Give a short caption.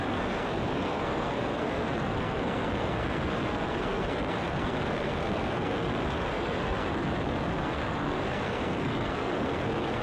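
Loud, steady rushing noise of wind buffeting the microphone of a moving camera, over road and traffic noise.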